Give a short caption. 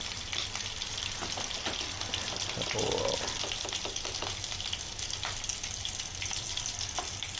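Beetroot vegetable cutlets shallow-frying in hot oil in a nonstick pan: a steady sizzle with fine crackling throughout, as the outer layer crisps. The wooden and steel spatulas lift the cutlets out of the oil.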